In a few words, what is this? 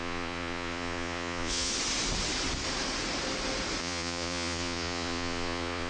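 bus air brake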